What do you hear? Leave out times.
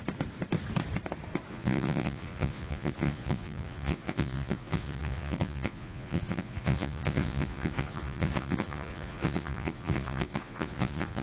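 Fireworks display.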